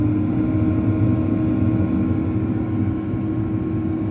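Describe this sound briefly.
Khind ARF9500 air fryer oven's high-speed convection fan starting up.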